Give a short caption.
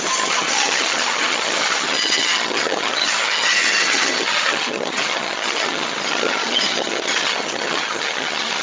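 Freight train of covered hopper cars rolling past, steel wheels clacking over the rail joints, with several brief high-pitched wheel squeals.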